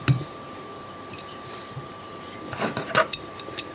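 Light metallic clicks and clinks from handling the fly-tying vise and its tools: one sharp click about a quarter second in and a small cluster around three seconds, over a faint steady hum.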